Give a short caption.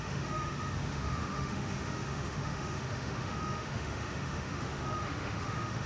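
Steady outdoor rushing noise, largely wind on the microphone.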